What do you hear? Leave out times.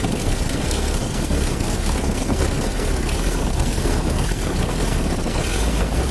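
Mitsubishi L300's 4D56 four-cylinder diesel engine running steadily with its valves and injection pump freshly adjusted. It sounds smooth and dry, not too rough.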